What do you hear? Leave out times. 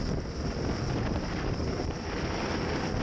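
Wind buffeting the microphone of a camera on a moving Gilera scooter, with the scooter's engine and tyre noise underneath at a steady cruising speed.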